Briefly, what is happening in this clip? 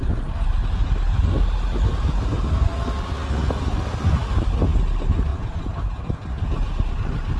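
A vehicle driving along a paved country road.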